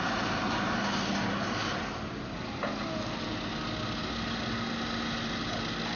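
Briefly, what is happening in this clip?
Komatsu PC220 excavator's diesel engine running steadily as the machine swings and dumps a bucket of dirt.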